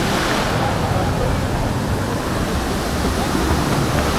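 Steady rushing noise with a low rumble: wind on the microphone of a camera carried on a moving bicycle, over city street background.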